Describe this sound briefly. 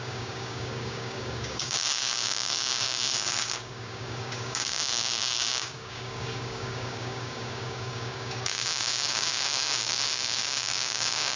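MIG welder arc crackling as it welds steel square tubing together, in three runs.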